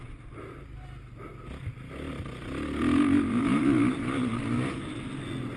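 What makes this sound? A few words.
motocross bike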